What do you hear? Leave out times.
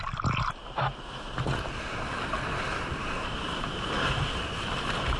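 Seawater splashing and sloshing around a camera at water level in the surf.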